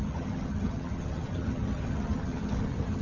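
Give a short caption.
Truck's diesel engine running steadily, heard from inside the cab while driving, with its pitch creeping slightly upward through the stretch.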